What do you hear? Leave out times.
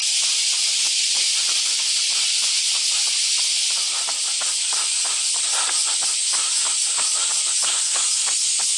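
A loud chorus of cicadas, a dense shrill buzz that shifts in texture.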